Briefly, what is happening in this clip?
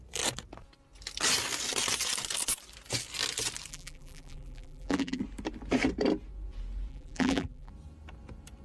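Handling noise inside a new car's cabin: crinkling of the plastic protective wrap on the seats and scattered clicks and knocks of interior trim being touched, over a low steady hum.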